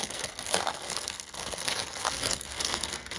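Plastic packaging crinkling and rustling as it is handled, in irregular crackles.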